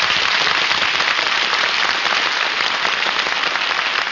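Radio studio audience applauding steadily after the star is introduced.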